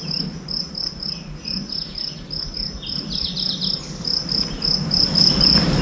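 Insects chirping in a steady high pulse about five times a second, with a few faint bird chirps a few seconds in.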